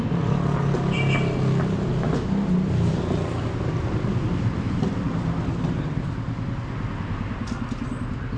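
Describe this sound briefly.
City street traffic: a steady wash of passing cars.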